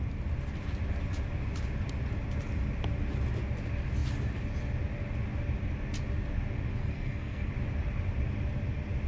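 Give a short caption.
Steady low rumble of a road vehicle driving, heard from inside the cabin, with a few faint clicks.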